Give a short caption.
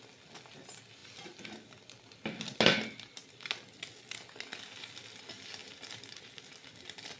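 Egg frying in a hot pan, a steady crackling sizzle, while a spatula scrapes and knocks against the pan as the omelette is rolled and turned.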